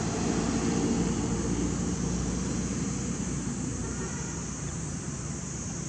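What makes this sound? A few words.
ambient noise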